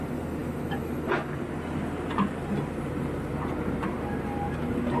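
Hyundai crawler excavator's diesel engine running steadily while the machine digs, with a sharp knock about a second in and a smaller one about a second later from the bucket working the soil.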